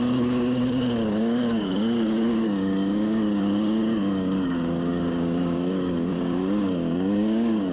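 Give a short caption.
Dirt bike engine running hard while being ridden, its pitch rising and falling steadily with the throttle.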